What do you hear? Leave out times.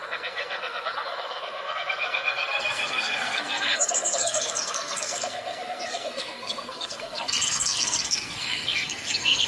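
Many small birds chirping and singing together, a dense chorus of quick falling chirps.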